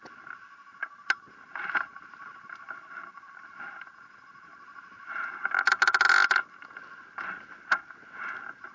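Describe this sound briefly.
Camera audio on a hang glider waiting on a hilltop.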